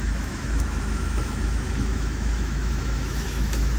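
Off-road vehicle engine running, a steady low rumble.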